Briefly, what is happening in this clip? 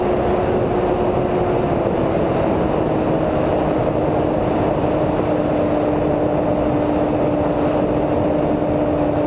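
Twin electric motors and propellers of a Multiplex TwinStar II RC plane in flight, heard from its onboard camera: a steady propeller hum over rushing wind.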